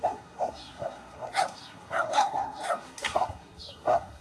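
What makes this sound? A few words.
dog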